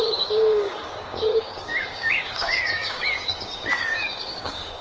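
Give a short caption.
Birds chirping and calling, many short high chirps throughout.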